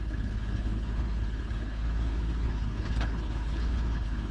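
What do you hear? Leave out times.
Volvo EC25 mini excavator's diesel engine running steadily as it digs, its note dipping and shifting as the hydraulics take load, with a few sharp knocks now and then.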